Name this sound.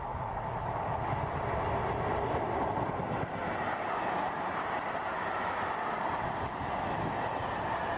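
freight train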